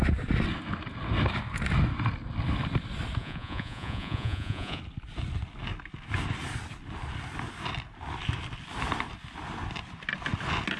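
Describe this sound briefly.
Handling noise: a jacket sleeve rubbing and knocking against the camera microphone.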